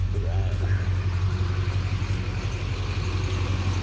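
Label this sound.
diesel engine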